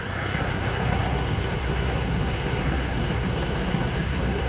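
TYM 654 tractor's turbocharged Deutz four-cylinder diesel idling steadily, growing a little louder within the first second.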